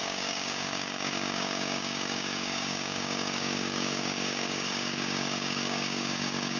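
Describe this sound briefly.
Air Tractor AT-502 crop-duster's Pratt & Whitney PT6A turboprop running steadily on the ground, with its propeller turning and a steady turbine whine.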